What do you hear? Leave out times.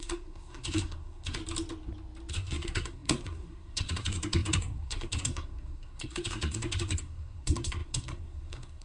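Computer keyboard typing, in irregular flurries of keystrokes with short pauses between them.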